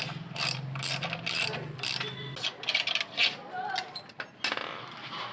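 Irregular sharp metallic clicks and clatter of hand tools and parts on the dismantled alternator end of a Promate 1500 gasoline generator, with a low hum through the first half.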